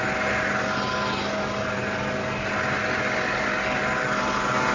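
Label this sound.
mechanical hum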